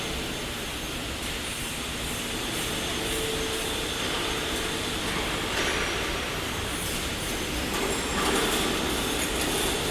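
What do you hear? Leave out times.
IBR metal roof panel roll forming machine running, a metal sheet passing through its rows of forming rollers: a steady mechanical noise with a faint hum.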